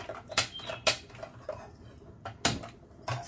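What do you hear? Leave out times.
Scattered metal clinks and knocks as a stainless-steel pressure cooker is opened and its lid handled.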